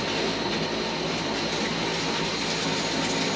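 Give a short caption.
Rigi rack-railway train running on its steep climb, a steady rolling rumble and motor hum heard from on board.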